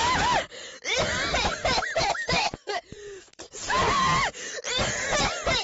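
A child's voice making loud, high-pitched squealing and wailing sounds: several arching shrieks with short breaks between them, not words.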